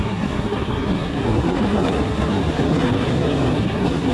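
Wind rushing over the microphone of a moving Triumph Tiger 900 GT Pro motorcycle, with engine and road noise running steadily underneath.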